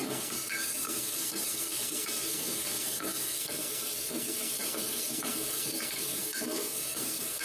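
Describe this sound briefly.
Chopped onions and tomatoes sizzling in oil in an aluminium pressure cooker pot while a spoon stirs and scrapes them, with short irregular scrapes and knocks against the pot.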